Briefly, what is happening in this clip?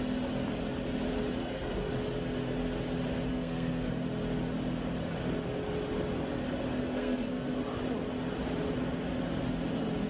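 Doosan DBC130II CNC horizontal boring mill's motors and pumps running: a steady mechanical hum with several low steady tones.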